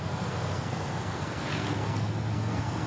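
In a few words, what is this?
engine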